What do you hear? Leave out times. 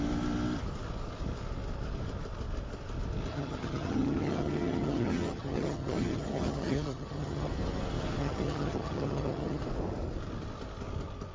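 KTM EXC 300 single-cylinder two-stroke enduro engine under way.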